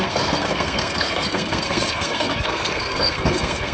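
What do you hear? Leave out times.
Kobelco long-reach excavator's diesel engine running steadily as the machine works.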